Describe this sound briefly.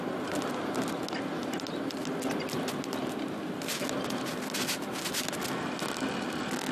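Car running at low speed, heard from inside the cabin: a steady engine and road noise.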